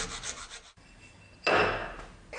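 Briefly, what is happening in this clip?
Workshop hand- and power-tool sounds while shaping a knife handle.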